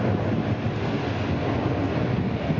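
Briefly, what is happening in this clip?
Boeing 747-8's four GEnx jet engines at takeoff thrust during lift-off and initial climb: a loud, steady, rumbling roar.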